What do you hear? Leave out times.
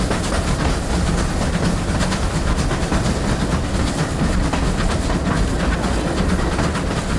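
Cab of the GWR Collett 2251-class 0-6-0 goods steam locomotive no. 3205 on the move: a steady loud rattle and clatter of the footplate and wheels on the rail.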